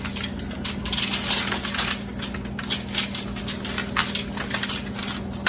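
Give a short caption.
Aluminium foil crinkling and lemongrass leaves rustling as hands push the stalks into whole raw fish on a foil-lined tray: an irregular run of small crackles and rustles.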